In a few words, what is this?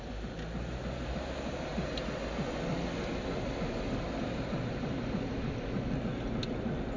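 car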